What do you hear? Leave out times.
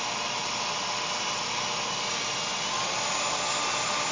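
A handheld power sander running steadily as it sands a black walnut bowl with 60-grit paper.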